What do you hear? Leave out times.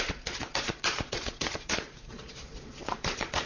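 A deck of angel-message oracle cards being shuffled by hand.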